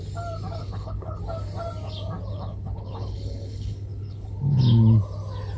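Chickens clucking softly, a run of short low clucks, with a steady low hum under them. About five seconds in comes a brief, louder low murmur from a person.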